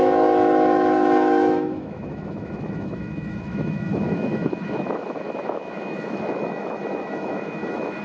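A Union Pacific diesel freight locomotive's air horn sounds a loud chord that cuts off sharply about one and a half seconds in. After it comes the rumble and clatter of covered hopper cars rolling past, with a faint, thin high ringing above.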